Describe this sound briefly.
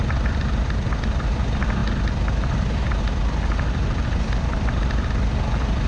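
Concrete mixer truck's diesel engine running at idle while the truck stands still, a loud, steady low rumble close by.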